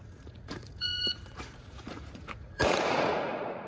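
A shot timer beeps once to start a drill, and about 1.8 seconds later a single rifle shot goes off, its report echoing away through the woods. The gap between beep and shot is the shooter's time, called afterwards as 1.81.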